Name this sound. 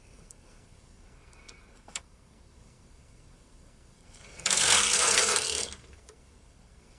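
knitting machine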